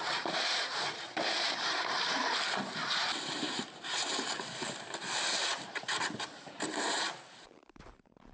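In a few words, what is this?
snow shovel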